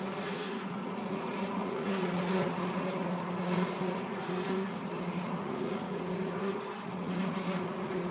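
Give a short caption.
Hand-held immersion blender running in a pot of thick potato soup: a steady, even-pitched motor whir with the blade churning the soup.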